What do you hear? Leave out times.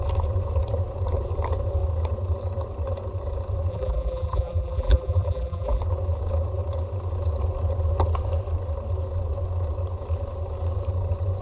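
Bicycle in motion.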